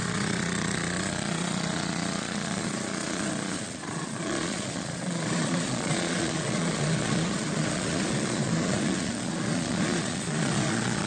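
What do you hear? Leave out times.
Racing go-kart's small single-cylinder engine running under load as the kart is driven around, its note rising and falling with the throttle through the turns, inside a large empty warehouse.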